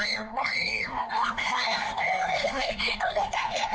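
A woman screaming: two short high shrieks in the first second, then long wavering, sobbing cries. A faint steady drone runs underneath.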